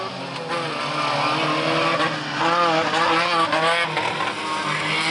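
Off-road race 4x4's engine revving hard, its pitch wavering up and down quickly and loudest about halfway through.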